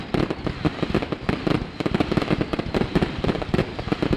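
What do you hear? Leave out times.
Fireworks display: aerial shells bursting in a dense, unbroken barrage of rapid bangs and crackling.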